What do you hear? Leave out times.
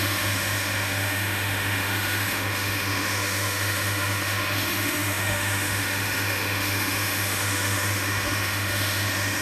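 Optician's bench hand edger running with a steady motor hum as a spectacle lens edge is ground by hand against its spinning wheel.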